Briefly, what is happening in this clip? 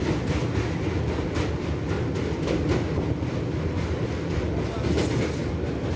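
Passenger train running over a steel girder bridge, heard from inside the coach by the window: a steady, loud rumble with wheels clacking over the rails.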